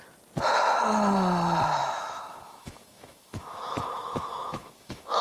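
A woman breathes out in a long audible sigh that falls in pitch, then breathes out again more softly, with light taps of her fingertips on her shoulders in between.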